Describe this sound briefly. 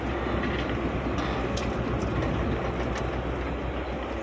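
Diesel engines of a tracked excavator and a farm tractor running steadily while the excavator loads red soil into a steel tractor trolley.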